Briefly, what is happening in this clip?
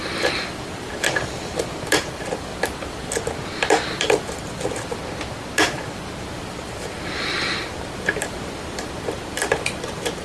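Lock pick and tension wrench working the pin stack of a Master Lock No. 570 padlock: faint, irregular small metallic clicks and ticks as the pick lifts and sets pins in the keyway.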